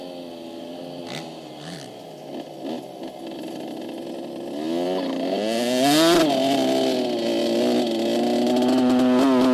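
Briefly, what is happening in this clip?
Kids' minicross motorcycle engine being ridden hard, its pitch rising and falling as the throttle is opened and shut, with a few sudden drops.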